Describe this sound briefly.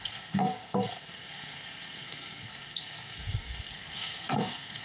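Stirring and frying in a nonstick frying pan with oil: scattered sharp knocks and scrapes against the pan over a low sizzle.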